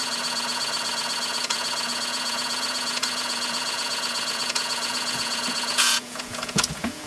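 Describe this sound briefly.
Epson EcoTank ET-3760 inkjet printer running a print job: a steady mechanical whir with a fine rapid pulse.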